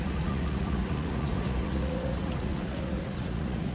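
Outdoor background noise: a steady low rumble with faint, short high chirps scattered through it.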